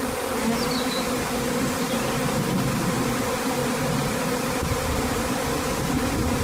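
A swarm of honey bees in flight, thousands of wings making a steady, even hum.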